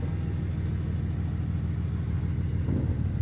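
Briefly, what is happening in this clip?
Turbo Cummins diesel engine of a Dodge Ram 3500 running steadily at low speed as the truck crawls forward.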